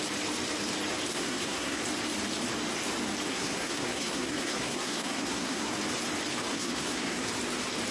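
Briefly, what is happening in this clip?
Heavy rain falling steadily, with water streaming off a roof edge and drops spattering.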